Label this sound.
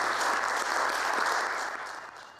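applause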